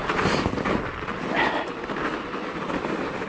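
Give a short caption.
Fat-tyre bike riding up a snowy, icy track: steady noise of the wide tyres rolling over packed snow and ruts.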